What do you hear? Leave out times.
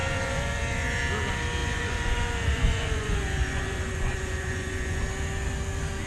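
Whine of several racing quadcopter motors, a few steady tones slowly drifting in pitch, over a low rumble.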